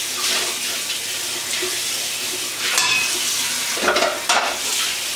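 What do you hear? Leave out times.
Pans and utensils clattering on a stovetop.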